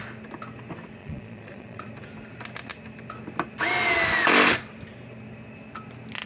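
Cordless drill/driver driving a screw into a fence charger's plastic case, a single short run about four seconds in: the motor whine quickly rises in pitch, holds for under a second and stops. A few light clicks of handling come before and after.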